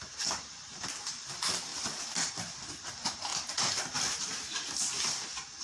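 Cardboard box being handled on a wooden table: irregular knocks, taps and scrapes as the box is laid flat and its lid flap is pulled open.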